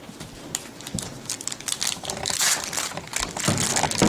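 Foil Yu-Gi-Oh booster pack wrapper crinkling and tearing as it is peeled open by hand, growing louder and denser about halfway through.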